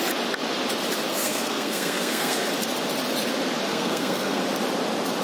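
Ocean surf breaking and washing up a sandy beach: a loud, steady rush of waves.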